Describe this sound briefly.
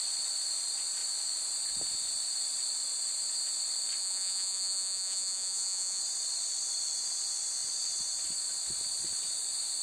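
Steady, unbroken high-pitched chorus of insects singing in the trees.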